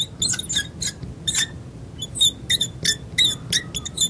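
Fluorescent marker squeaking on a glass lightboard as a word is handwritten: a quick series of short, irregular high squeaks, one for each pen stroke.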